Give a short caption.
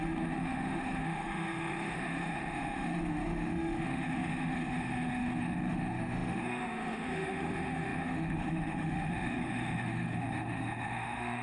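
Race car engine pulling hard at high revs, heard from the open cockpit with wind rush over it. Its pitch drops and climbs again several times as the car changes gear and comes back on the throttle.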